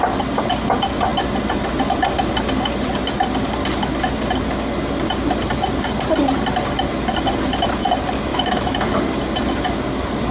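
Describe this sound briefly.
Wire whisk beating instant pudding mix and milk in a bowl: rapid clicking and tapping of the wires against the bowl, in spells with short pauses.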